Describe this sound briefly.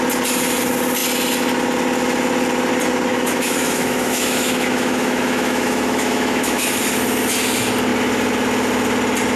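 Pneumatic vertical form-fill-seal pouch packing machine with a servo auger filler running, packing 500 g pouches of gram flour (besan).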